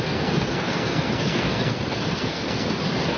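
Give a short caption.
A long freight train of railway tank cars rolling past close by: steady, continuous wheel-on-rail noise from the passing wagons.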